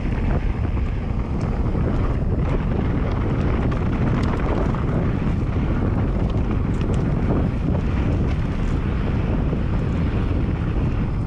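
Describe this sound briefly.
Wind buffeting the microphone: a loud, steady rumble with no break.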